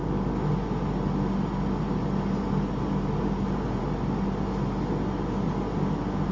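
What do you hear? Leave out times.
A steady low mechanical hum.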